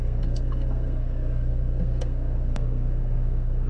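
A steady low hum, with a few faint metallic clinks from a mesh strainer being handled on a glass French press, and one sharp click near the end.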